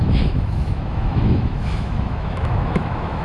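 Wind buffeting the camera's microphone on open water: a steady, loud low rumble.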